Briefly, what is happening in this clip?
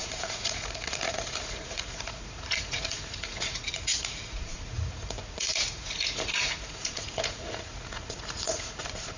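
Gift-wrapping sounds close to the microphones: scattered crinkles, rustles and sharp clicks as paper and wrapping supplies are handled.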